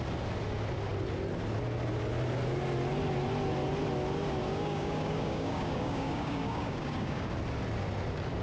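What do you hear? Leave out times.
Pro crate late model's 604 crate small-block V8 at racing speed, heard from inside the car. Its pitch climbs on the throttle and drops as the driver lifts, over and over, lap after lap.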